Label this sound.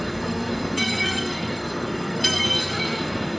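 locomotive bell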